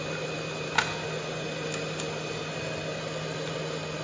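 Steady low electrical hum with a faint high whine, and a sharp click about a second in followed by two lighter ticks near the two-second mark, from handling the circuit board and multimeter probes on the bench.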